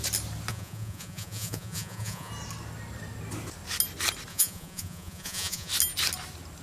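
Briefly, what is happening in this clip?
Onion being cut on a boti, the curved blade standing on its wooden base.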